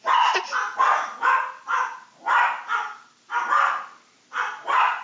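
Small dogs barking repeatedly, about ten short, sharp barks roughly half a second apart.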